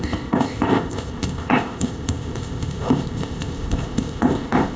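Pestle tapping and grinding in a stone molcajete, mashing onions and cilantro: irregular taps with a few sharper knocks.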